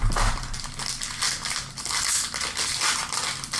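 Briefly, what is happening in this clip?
Hockey card pack being opened by hand: the wrapper crinkles and tears, and the cards are handled, in irregular short rustles and crackles.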